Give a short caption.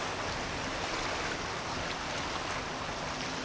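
Choppy inlet water rushing and splashing around a passing center-console boat, a steady wash with a low engine hum underneath.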